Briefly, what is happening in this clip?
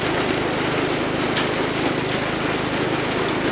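Homemade firewood processor running steadily under its engine.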